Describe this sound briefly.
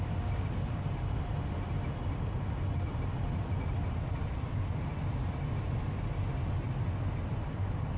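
Steady low rumble of road and engine noise from a car driving along a highway, heard from inside the moving vehicle.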